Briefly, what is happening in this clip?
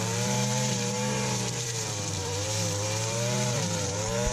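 Gas-powered string trimmer running at high throttle, its engine pitch wavering up and down as the line cuts through thick, tall grass.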